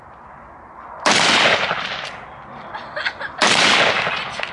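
Two gunshots from a shouldered long gun, a little over two seconds apart, each a sharp crack that trails off in a long echo.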